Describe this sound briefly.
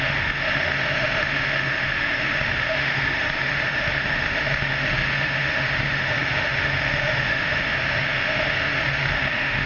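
Helicopter in flight: the steady, unbroken drone of its engine and rotor, holding a constant pitch and level.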